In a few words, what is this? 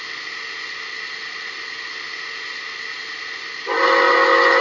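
model train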